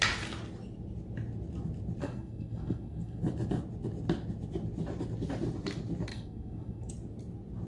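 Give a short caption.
Scissors snipping through a decor transfer sheet still on its backing paper.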